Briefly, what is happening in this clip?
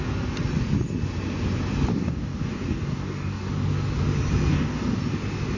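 Boeing 787-9's Rolls-Royce Trent 1000 turbofan engines running at taxi power as the airliner rolls along the taxiway: a steady rumble with a low hum.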